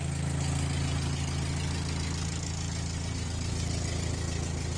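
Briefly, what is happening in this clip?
1946 Ford 2N tractor's four-cylinder flathead engine running steadily, freshly rebuilt with a new gasket set and valve seals and its carburettor rebuilt and tuned.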